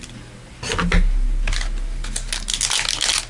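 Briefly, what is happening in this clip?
A few faint taps of cards being set down.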